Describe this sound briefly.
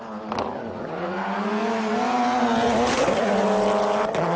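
Highly modified 650 bhp four-wheel-drive Ford Fiesta rally car's turbocharged engine revving hard, its pitch rising and falling over and over, with tyres squealing through drifts. The sound changes abruptly several times as shots cut.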